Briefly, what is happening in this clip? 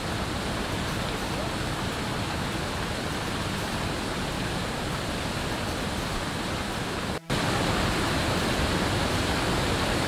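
Waterfall pouring over a stone wall, a steady heavy rush of falling and splashing water.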